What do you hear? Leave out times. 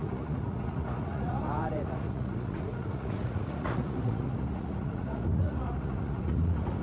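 Concrete mixer's engine running steadily.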